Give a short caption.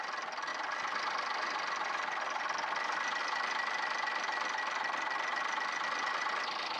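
1954 AEC Militant tanker's six-cylinder diesel engine running steadily on a test run during its restoration, heard close up over the open engine.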